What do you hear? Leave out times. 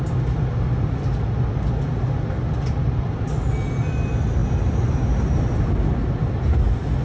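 Yokohama Municipal Subway Blue Line train running, heard from the gangway between cars: a steady low rumble of wheels on rail.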